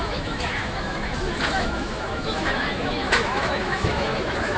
Minsheng St., Hukou Township, Hsinchu County - Walking through the traditional market
All kinds of vendors selling voice, Walking through the traditional market, Garbage collection car